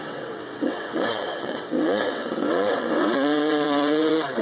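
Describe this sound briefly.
Yamaha YZ250 two-stroke dirt bike engine under way, recorded from on the bike. Its pitch rises and falls with each twist of the throttle and each gear change.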